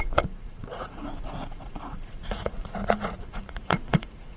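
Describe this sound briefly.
Several sharp knocks, mostly in quick pairs.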